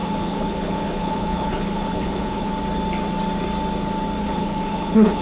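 Steady electrical background hum with a constant mid-pitched buzzing tone over a lower hum, unchanging throughout.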